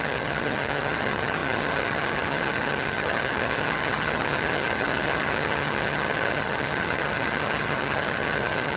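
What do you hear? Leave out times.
Steady rain falling on trees and garden foliage, an even, unbroken hiss.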